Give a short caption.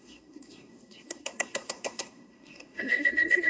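Nestling American robins' begging calls.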